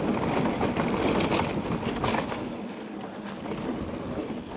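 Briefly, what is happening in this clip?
Mountain bike ridden down a dry, loose dirt trail: the tyres rumble over the dirt, with knocks and rattles from the bike over bumps and wind rushing over the camera microphone.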